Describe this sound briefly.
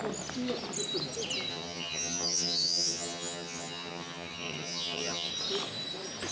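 Forest birds singing and calling, many short high chirps overlapping, with a faint steady high tone beneath them.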